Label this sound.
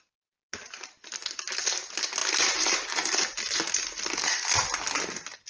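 foil wrapper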